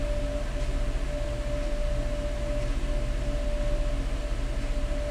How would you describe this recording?
Equipment: Marantz PMD661 and a stereo pair of DPA 4060s.